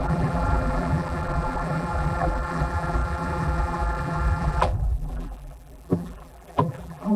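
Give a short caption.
Race car engine idling steadily, heard from inside the cabin as the car rolls to a stop.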